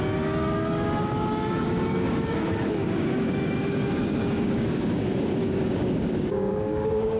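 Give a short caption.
Inline-four sport bike engine pulling hard at high speed.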